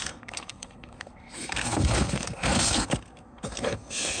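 Packaging being handled: a clear plastic parts bag rustling and cardboard rubbing as parts are taken out of a shipping box, with one sharp knock about two seconds in.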